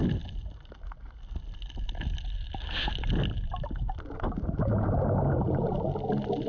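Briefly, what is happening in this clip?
Muffled underwater rumble and bubbling of surf churning over a shallow coral reef, heard with the microphone held under the surface as a breaking wave passes overhead.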